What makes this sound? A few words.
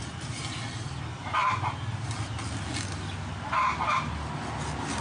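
chicken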